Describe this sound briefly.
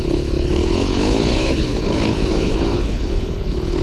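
Motorcycle engine running under way, recorded on a helmet camera with wind rushing over the microphone.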